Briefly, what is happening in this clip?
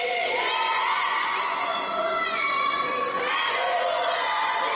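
A group of children shouting and cheering together at a youth baseball game, many voices overlapping in long, drawn-out calls without a break.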